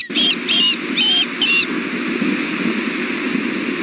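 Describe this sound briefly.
Juvenile ospreys food-begging: a rapid, nearly unbroken series of high, thin chirping whistles. Beneath them runs a steady low rumble, and the sound cuts out briefly a few times.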